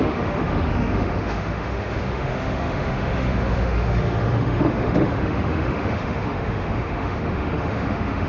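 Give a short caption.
Matsuyama city tram running over the rail crossing and points.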